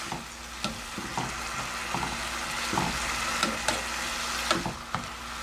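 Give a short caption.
Julienned burdock root sizzling in a soy-sauce and syrup glaze in a nonstick frying pan as the liquid is boiled down, stirred and tossed with wooden and silicone spatulas that knock softly against the pan.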